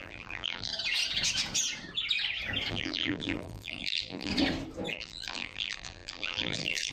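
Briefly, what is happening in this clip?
Several caged canaries chirping and twittering over one another without a break, with a few sharp clicks scattered through.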